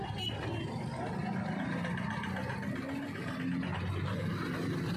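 Busy street traffic: cars and motor scooters passing close by, engines running, getting louder near the end.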